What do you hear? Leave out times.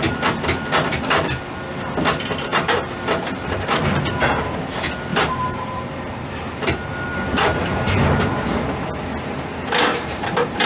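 Container quay crane machinery heard from the operator's cab as the spreader lowers a container into a ship's hold.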